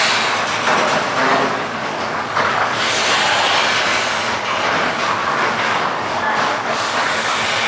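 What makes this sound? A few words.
garage door opener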